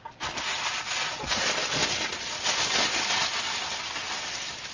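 Tissue paper rustling and crinkling as a piece of jewelry is unwrapped by hand: a dense, continuous rustle that thins out near the end.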